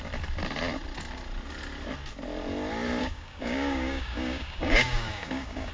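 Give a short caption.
Dirt bike engine revving up and down with the throttle, its pitch rising and falling continuously, under a heavy low rumble of wind on a helmet-mounted microphone.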